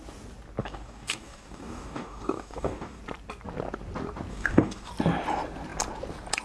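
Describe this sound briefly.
Close-miked eating sounds.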